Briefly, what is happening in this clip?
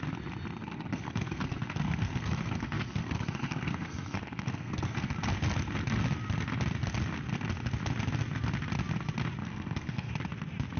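Aerial fireworks going off in a rapid, continuous barrage: many shells bursting close together with booms and crackle, with no gap in the firing.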